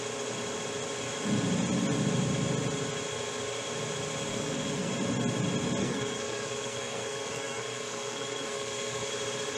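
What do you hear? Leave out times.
Metal lathe spinning up and running with a steady gear whine while a radius cutter machines the cone breech on a rifle barrel's end.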